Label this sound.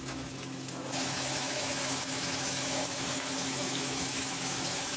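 frying pan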